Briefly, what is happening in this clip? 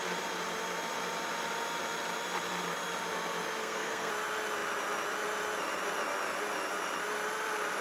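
DeWalt cordless electric chainsaw ripping lengthwise through a timber beam in a chainsaw mill: a steady motor whine under load over the sound of the chain cutting wood.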